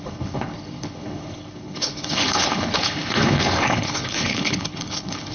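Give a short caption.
Clear plastic wrapping crinkling and rustling in irregular bursts as it is handled and pulled off a handheld multimeter, with a few sharp clicks and knocks of hard plastic.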